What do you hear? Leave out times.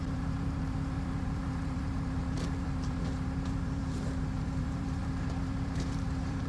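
Truck engine running steadily with a constant hum, over scattered clicks and knocks.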